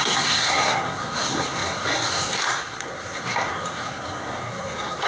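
Plastic dolls and dollhouse pieces handled by hand: scattered light taps and knocks, with two sharper knocks, one about two and a half seconds in and one near the end.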